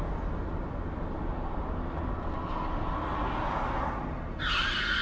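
A car driving at highway speed, heard from a dashcam: steady road and engine rumble. About four and a half seconds in, a sudden loud high-pitched squeal starts and holds.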